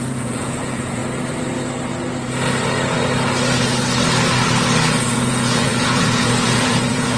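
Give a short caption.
Diesel engines of yellow rail-mounted track-construction machines.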